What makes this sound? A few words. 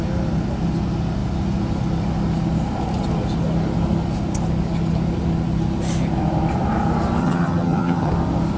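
car engine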